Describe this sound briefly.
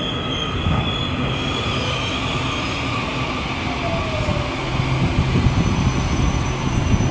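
Electric multiple-unit train rolling along the platform: a steady rumble of wheels on rails, with thin high-pitched wheel squeals that come and go.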